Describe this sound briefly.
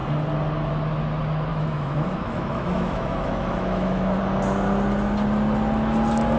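BMW M2's N55 turbocharged inline-six heard from inside the cabin while driving, with its stock downpipe.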